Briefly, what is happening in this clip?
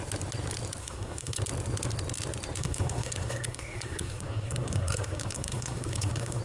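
Wood fire burning in a fireplace: logs crackling with many sharp pops over a steady low rumble of the flames.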